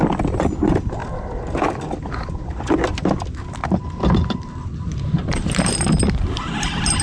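Irregular knocks and clatter of gear being handled in a fishing boat, with a short hissing rattle about five and a half seconds in.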